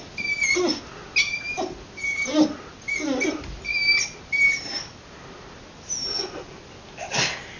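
Puppy whimpering in pain: a run of short, high-pitched whines, about two a second, that stops about four and a half seconds in. A single sharp knock comes near the end.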